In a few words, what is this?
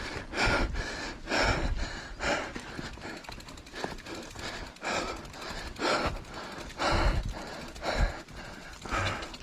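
breathing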